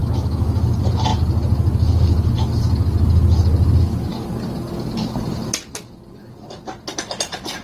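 A low, steady droning rumble that fades away about three and a half to five and a half seconds in, followed by light clicks and taps of hand tools on small metal parts.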